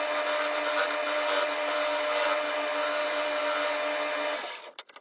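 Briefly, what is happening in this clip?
Boxford lathe running steadily, turning down a cast aluminium blank.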